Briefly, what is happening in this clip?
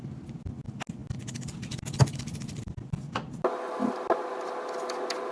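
Avocado flesh being scooped and mashed in a small bowl: soft squishing and scraping with scattered small clicks.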